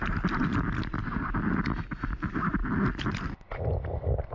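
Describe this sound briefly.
Seawater rushing and splashing over a surfer's action camera as a wave breaks around it.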